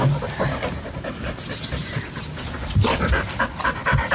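Dog panting, with a single sharp knock about three seconds in.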